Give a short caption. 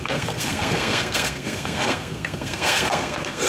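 Hands kneading yeast dough in a plastic bowl.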